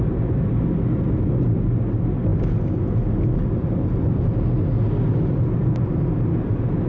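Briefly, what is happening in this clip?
Car cabin road and engine noise while driving at highway speed, heard from inside the car.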